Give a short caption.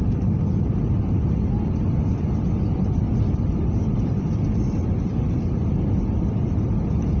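Steady low rumble inside an airliner cabin on approach, from the jet engines and the air rushing past the fuselage.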